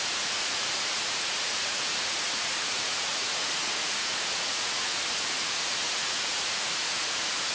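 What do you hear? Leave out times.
A 75-tonne-class kerosene and liquid-oxygen rocket engine firing steadily on a test stand, mid-way through a full-duration hot-fire: a loud, even rushing hiss strongest in the upper range, with no change in level.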